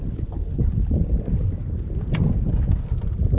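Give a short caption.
Wind buffeting the camera microphone: a low rumble that rises and falls in gusts.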